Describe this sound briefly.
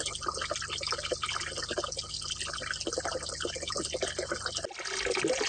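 Water trickling steadily into a garden pond.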